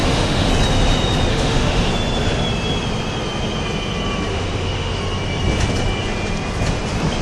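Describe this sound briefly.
Mercedes-Benz O-500U city bus's diesel engine and drivetrain heard from inside the passenger cabin.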